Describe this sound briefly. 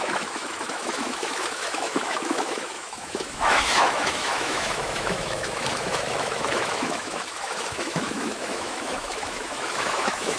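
River water running and splashing as elephants wade through it, with a few louder splashes along the way.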